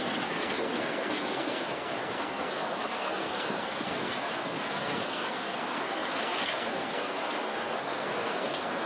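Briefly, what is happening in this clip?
Loaded diesel freight train passing close by.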